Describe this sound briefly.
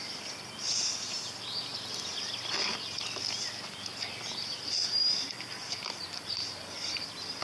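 Outdoor ambience: a steady high-pitched insect trill, with a few bird chirps and a handful of faint clicks.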